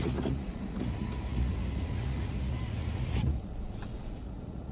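Dodge Grand Caravan's electric power window motor running for about two and a half seconds, a steady hum that ends in a thump as the glass closes.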